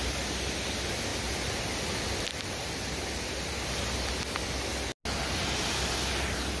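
Rushing water of river rapids: a steady, loud roar of white water. The sound cuts out for an instant about five seconds in.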